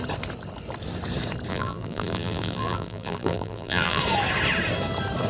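A metal ladle scooping thick chicken curry out of a steel kadai into a steel bowl: wet pouring and light metal clinks. A steady hiss joins about four seconds in.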